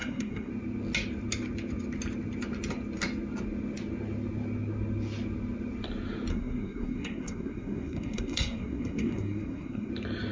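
Small screwdriver working the screws in the Yaesu FT-991A transceiver's metal chassis: scattered light clicks and scrapes of the tip on the screw heads, with one sharper click near the end, over a faint steady hum.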